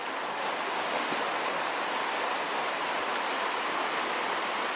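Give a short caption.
Steady rush of shallow, rocky river rapids, white water running over boulders.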